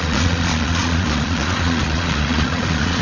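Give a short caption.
Freight train cars rolling past close by: covered hoppers, boxcars and double-stack well cars give a steady rumble and wheel-on-rail noise.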